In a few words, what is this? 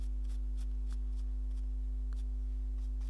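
paintbrush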